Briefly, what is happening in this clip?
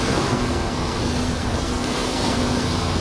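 Harbour ferry under way: a steady low engine hum under the rush of water and wind buffeting the microphone.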